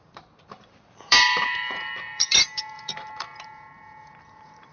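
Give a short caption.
Hand tools and metal fittings at work on an RV's propane regulator: scattered irregular clicks and taps.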